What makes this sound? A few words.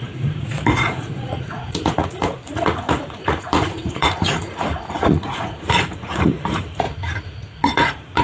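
spoon stirring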